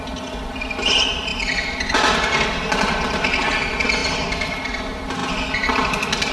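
Badminton rally: rackets striking a shuttlecock with sharp cracks, a couple of separate hits early on and a quick run of them near the end as the exchange speeds up.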